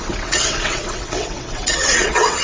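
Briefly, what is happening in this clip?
A metal spoon stirring a thick carrot and potato curry in a metal pot, with a few scrapes and clinks against the pot. Under it, a steady sizzle as the curry simmers.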